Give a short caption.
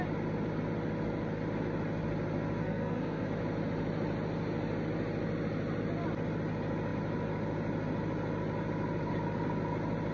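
Diesel engine of a JCB 3DX backhoe loader running steadily close by.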